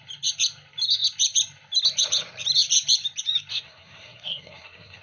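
Fledgling sooty-headed bulbuls giving fast strings of high begging chirps, starting about half a second in and running for about three seconds, with a short call later on and another near the end.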